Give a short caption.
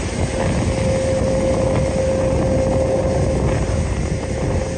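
Stock Sweepers S8400 road sweeper on a Volvo FM truck working.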